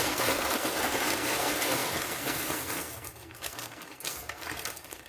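Dry fusilli pasta pouring out of a plastic bag into a pot of boiling water: a dense rattle with the bag crinkling, easing off about three seconds in to lighter rustles and clicks as the last pieces are shaken out.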